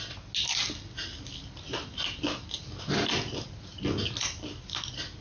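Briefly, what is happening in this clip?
Close-up chewing and biting of rice and crisp fried vegetables: irregular crunches and wet mouth sounds.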